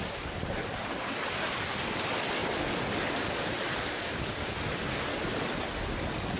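Sea waves washing against the concrete tetrapods of a breakwater, a steady surf hiss, with wind buffeting the microphone.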